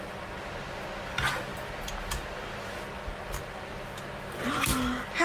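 Small paper trimmer and card being handled: a faint tap, then one sharp click about four and a half seconds in, over quiet room tone.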